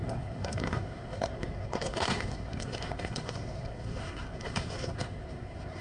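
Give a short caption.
Packaging being unwrapped and handled.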